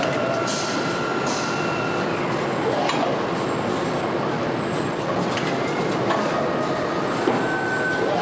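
Automated factory machinery running: a continuous loud clatter and hiss, with a couple of sharp knocks.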